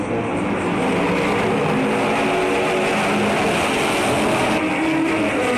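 Historic racing cars at speed on the circuit, several engines running at once with a loud, steady note. The pitch of some engines drops about four and a half seconds in as cars pass or shift down.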